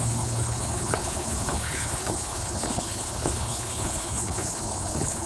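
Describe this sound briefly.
Steady high-pitched chorus of insects in a wooded wetland, with soft, regular footsteps on a wooden boardwalk.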